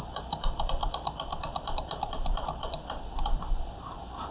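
Rapid series of computer mouse clicks, about six a second, from repeatedly clicking a zoom-out button; they stop about three and a half seconds in. A steady high-pitched hiss sits underneath.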